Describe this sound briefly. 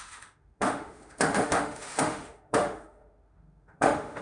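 Fireworks exploding.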